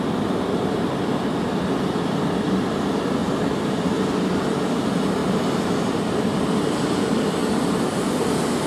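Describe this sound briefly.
E2 series Shinkansen running in alongside the platform, a steady rumble of wheels on rail with a humming drone from the train.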